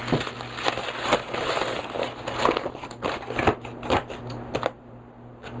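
Crumpled sheet of paper crinkling and crackling as it is handled close to the microphone, a dense run of crackles that stops about four and a half seconds in, over a steady low hum.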